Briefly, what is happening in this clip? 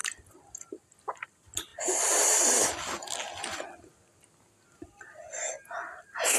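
Close-miked eating sounds from a woman eating curry and dhido by hand.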